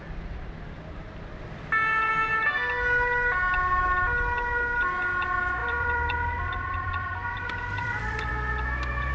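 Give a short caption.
German two-tone emergency vehicle sirens (Martinshorn) alternating between two pitches as a fire engine drives past, with its diesel engine rumbling underneath. The siren fades.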